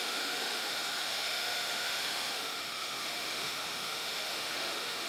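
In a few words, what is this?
machine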